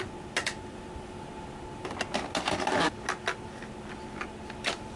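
Plastic clicks and clacks of a portable cassette recorder being handled, its cassette compartment and keys being worked: a dense cluster of clicks about two seconds in and a single sharp click near the end.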